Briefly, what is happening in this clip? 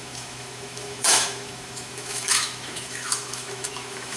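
Eggs knocking sharply on a granite countertop as they are cracked.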